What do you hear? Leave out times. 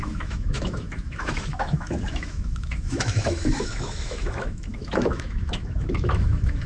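Small waves lapping and slapping irregularly against the hull of a small fishing boat, over a steady low rumble.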